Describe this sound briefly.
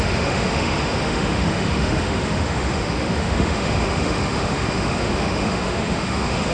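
Jet airliner turbofan engines running steadily on approach and landing, a continuous rumble with a faint steady whine.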